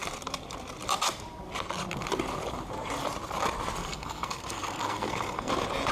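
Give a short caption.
A cardboard product box and its paper and plastic packing being opened and rummaged through by hand: continuous rustling and scraping.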